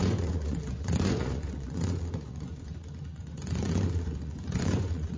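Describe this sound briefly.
Harley-Davidson Dyna's V-twin engine starting and running through new stainless steel shotgun drag pipes. It is revved up and down repeatedly.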